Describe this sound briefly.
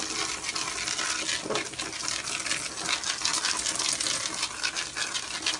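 Mr. Bubble Foam Soap aerosol can spraying foam onto a sponge: a steady hiss with fine crackling.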